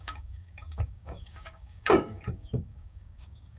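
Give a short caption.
Cordless impact wrench on the front control arm bolts.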